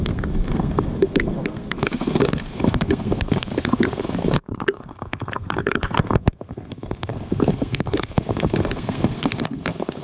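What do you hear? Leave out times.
Walking sounds on a forest floor: footsteps crunching over duff and twigs, with pack and clothing rustling close to the microphone, giving many scattered crackles over a low rumble.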